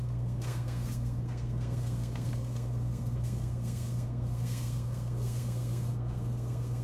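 Inside the cabin of a Taiwan High Speed Rail 700T train moving slowly through a station, a steady low hum of running and cabin noise.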